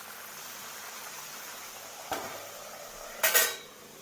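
Steel lid and metal spatula set down on a pan of simmering curry: a light metallic knock about halfway in, then a louder clatter with brief ringing near the end.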